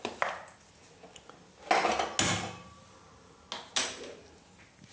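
Kitchen utensils and dishes clattering: several sharp knocks, the loudest about two and a half seconds in, some leaving a short ring.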